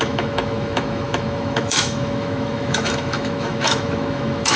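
Scattered light clicks and taps, with one sharper tap about two seconds in, over a steady faint hum.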